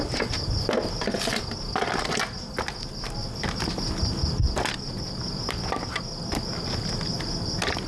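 Crickets chirring steadily, with scattered knocks and clatters of pieces of chopped softshell turtle shell being set down on a metal tray.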